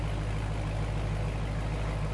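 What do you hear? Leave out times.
Dodge Charger's 392 Hemi V8 running at low speed as the car is manoeuvred, a steady deep exhaust note.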